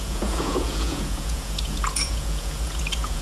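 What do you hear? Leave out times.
A glass bottle and drinking glasses knocking and clinking on a wooden table, with saba (grape-must syrup) poured from the bottle into the glasses. There are several sharp knocks.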